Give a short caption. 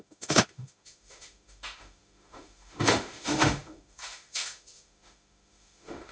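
Scattered plastic clicks and knocks as a new HP Envy 6032e printer is handled at its scanner lid and front paper tray.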